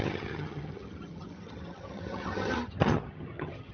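Road traffic noise swelling and fading, like vehicles passing by, with a single sharp knock about three seconds in.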